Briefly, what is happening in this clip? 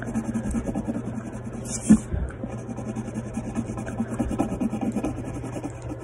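Pen drawing on paper.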